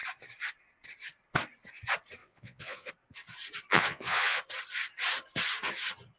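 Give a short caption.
Pen writing on paper close to the microphone: a run of short, irregular scratchy strokes with brief pauses between them.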